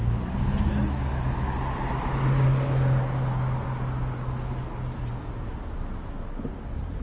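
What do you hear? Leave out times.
City street traffic: a steady rumble of road vehicles.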